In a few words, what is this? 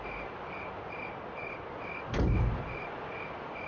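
cricket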